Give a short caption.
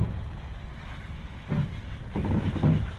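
Coral trout fillets frying in butter in a pan on a portable gas stove, a steady sizzle under wind on the microphone.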